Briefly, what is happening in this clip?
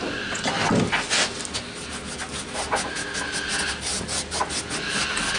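An acetone-soaked cloth wiped and scrubbed in quick back-and-forth strokes over a rough fibreglass surface, cleaning it before glassing.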